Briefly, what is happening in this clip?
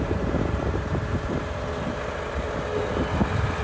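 Volvo EC380EL excavator's diesel engine running.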